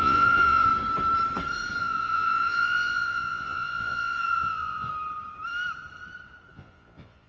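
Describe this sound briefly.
Steam train running.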